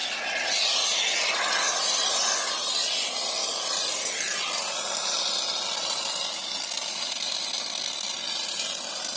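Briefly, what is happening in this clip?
Aerosol can of expanding spray foam hissing steadily as foam is sprayed out through its straw nozzle.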